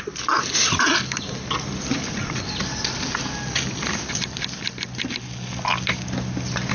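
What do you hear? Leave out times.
A baby elephant close by, making short, scattered sounds and moving about.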